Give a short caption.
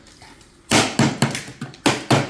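A series of irregular knocks and clunks as a plastic Henry vacuum cleaner is handled, lifted by its handle and set down again on a wooden floor.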